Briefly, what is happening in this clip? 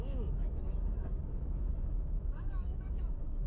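Steady low rumble of a car's engine and tyres on the road, heard from inside the cabin while driving at cruising speed.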